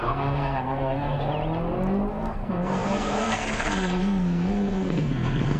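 Rally car engines revving hard. The engine pitch climbs and drops again and again with throttle and gear changes, over a haze of tyre noise.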